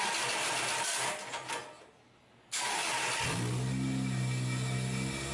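Toyota 2ZZ-GE 1.8-litre four-cylinder engine being cranked by its starter, a brief stop, then cranked again until it catches about three seconds in and runs steadily. It starts and runs with the mass airflow sensor unplugged.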